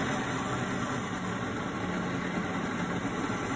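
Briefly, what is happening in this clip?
Self-serve milkshake blending machine running, its spindle motor making a loud, steady hum inside the closed chamber while it blends a shake in the cup. The pitch of the hum steps up and down several times as the blend goes on.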